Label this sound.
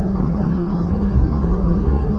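motorcycle engine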